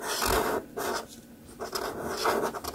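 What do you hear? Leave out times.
Felt-tip marker scratching over a sheet as cursive letters are written, in short irregular strokes with brief pauses between letters and words.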